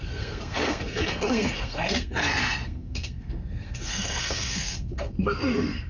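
A man's hard, forceful breaths blown out in hissy bursts about a second apart, with short strained grunts between them, from the exertion of pressing a barbell rep after rep; one long exhale comes near the end.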